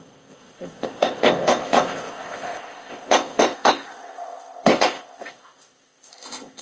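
Hammer blows on a steel bicycle suspension fork, struck through a cloth: about nine sharp knocks in three quick groups of four, three and two. Lighter knocks follow near the end.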